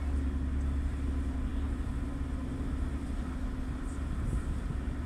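Passenger ferry's engines running, a steady deep drone with a constant hum above it and no change in pace.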